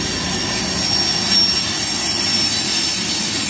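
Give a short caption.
Two freight trains passing each other on adjacent tracks: a loud, steady rumble of steel wheels on rail from the double-stack container cars close by and the hopper and tank cars beyond, with faint high wheel squeals now and then.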